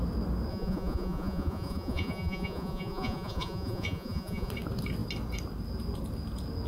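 Siamese kitten eating wet canned cat food from a dish: faint wet chewing and licking clicks, in a quick run through the middle, over a thin steady high tone.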